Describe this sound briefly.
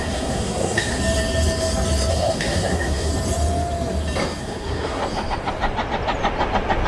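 Furka steam railway train running, heard from an open carriage window: steady rumble and rattle of the carriages on the track.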